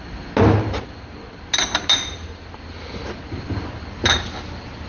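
Small porcelain dishes clinking against one another as they are handled and stacked. There is a dull knock just over half a second in, then short ringing clinks around two seconds and again past four seconds.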